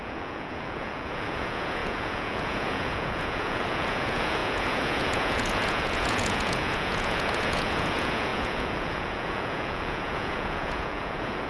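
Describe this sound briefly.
Airflow rushing over an action camera mounted on a flying RC glider.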